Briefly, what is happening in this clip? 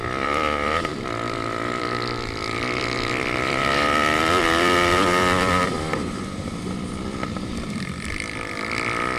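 Pit bike's single-cylinder four-stroke engine revving up and dropping back again and again through gear changes and corners, heard from on board the racing bike.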